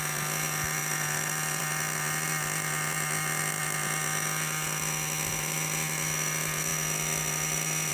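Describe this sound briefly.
Small nitro glow engine (a VX engine) of an RC monster truck idling steadily after starting, a constant buzz whose pitch does not change.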